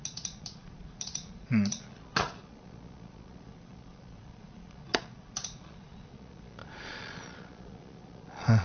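Scattered sharp clicks of computer mouse and keyboard use, with two short murmured voice sounds, one about one and a half seconds in and a louder one near the end.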